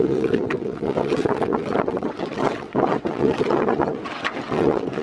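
Strong wind buffeting the microphone while a loose roller-furling jib flaps at the forestay, with irregular sharp snaps of sailcloth.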